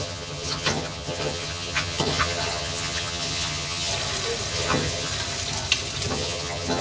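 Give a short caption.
Steady hissing noise with a few light clinks of a steel spoon against a steel bowl as green chutney is spooned out.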